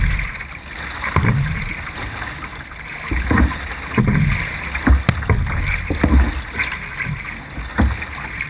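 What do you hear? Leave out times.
C1 sprint canoe paddled hard, heard from a camera on the bow: water rushing along the hull.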